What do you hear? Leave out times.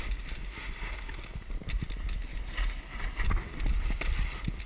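Edges scraping and hissing over groomed snow while sliding downhill, in long swells, with wind rumbling on the body-mounted camera's microphone and occasional knocks from bumps.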